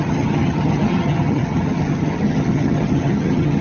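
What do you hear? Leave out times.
Tyne and Wear Metro train running, heard from inside the carriage: a loud, steady low rumble.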